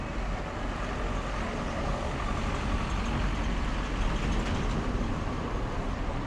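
Busy city street noise: steady road traffic with engines running, heaviest in the low end.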